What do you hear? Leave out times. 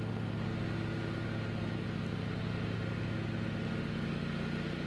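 Toro 6000 Series zero-turn mower running steadily at mowing speed, cutting tall field grass. The steady engine drone changes tone abruptly a few times.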